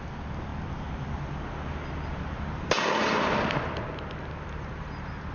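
A firecracker goes off with one sharp bang inside a metal frying pan about two and a half seconds in, followed by a short rush of noise that dies away within a second.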